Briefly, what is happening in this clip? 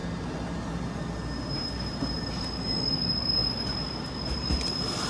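NJ Transit double-decker passenger train moving along the platform: a steady rumble of wheels on rail with a low hum.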